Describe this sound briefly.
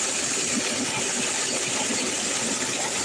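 Water gushing steadily from a pipe outlet and splashing into muddy standing water.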